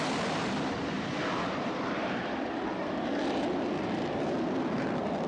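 Loud, steady rushing jet aircraft noise with slight swells.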